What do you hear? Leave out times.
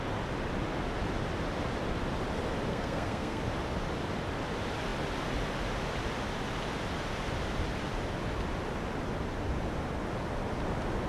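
Steady rush of surf breaking and washing up a sandy beach, mixed with a low rumble of wind across the microphone.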